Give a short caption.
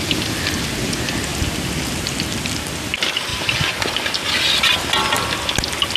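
Chicken liver cutlets deep-frying in a wok of hot oil: a steady fizz with scattered crackles and pops.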